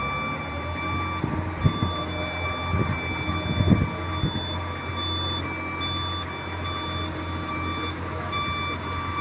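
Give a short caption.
A mobile crane's warning beeper pulses steadily over the low running of the crane's engine while it hoists a concrete bridge girder.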